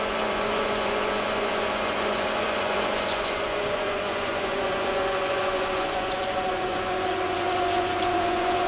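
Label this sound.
tractor engine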